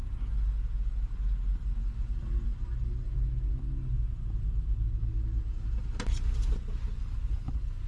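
Steady low rumble of a Honda car pulling forward, heard from inside the cabin, with a short burst of sharp clicks about six seconds in.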